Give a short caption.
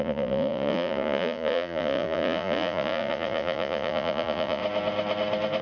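Two-stroke 700 twin engine of a Ski-Doo Mach 1 prostock drag snowmobile. It revs up and holds a steady pitch while staged.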